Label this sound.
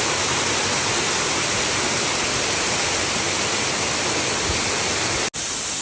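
waterfall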